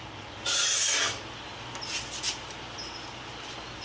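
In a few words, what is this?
breathing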